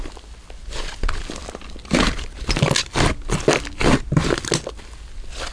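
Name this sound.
slime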